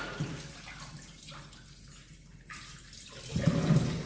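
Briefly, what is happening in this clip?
Water running from a kitchen tap into a stainless-steel sink, on and off, while pots and dishes are washed, with clinks and knocks of metal and crockery.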